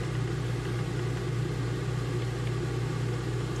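Steady, loud, low machine drone with an unchanging hum.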